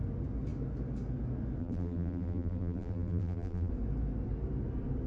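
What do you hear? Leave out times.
Cabin noise of a Solaris Urbino 12 IV Hybrid city bus under way: a steady drivetrain hum and road rumble, with frequent small rattles and clicks from the interior.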